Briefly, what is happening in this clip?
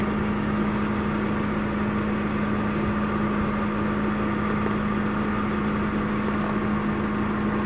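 A steady low hum under an even hiss, unchanging throughout.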